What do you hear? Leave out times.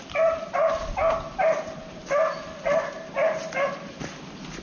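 A rabbit-hunting beagle barking in quick succession, about a dozen barks, as hounds do when running a rabbit's trail through the brush.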